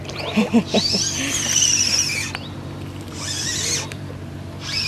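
Spinning reel on a feeder rod being cranked to bring in a hooked fish: a high, wavering whine in stretches of a second or two, with short pauses between.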